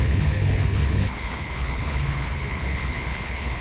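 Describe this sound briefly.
Tattoo machine running steadily as the needle pulls lines, a constant electric buzz with a high whine over a low hum.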